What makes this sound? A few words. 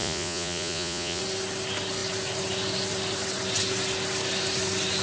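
sizzling food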